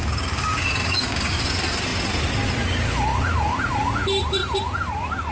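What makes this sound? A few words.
traffic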